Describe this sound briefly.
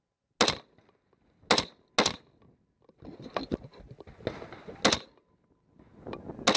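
AR-15 rifle fired in single shots, about twenty in all, some in quick pairs, with short pauses between strings. Scuffing and rustling can be heard between some of the shots as the shooter walks.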